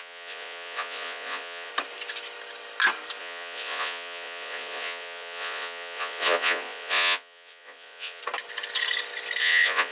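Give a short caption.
Wooden sand-casting flask being opened after an aluminum pour: a series of separate knocks and clatters as metal cans and wooden flask parts are lifted off and set down.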